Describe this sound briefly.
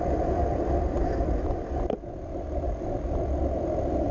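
Steady wind rumble on the microphone mixed with tyre and street-traffic noise from a bicycle riding through city traffic.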